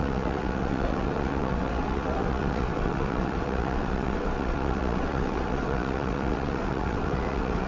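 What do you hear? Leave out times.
River tour boat's engine running with a steady drone, heard from on board.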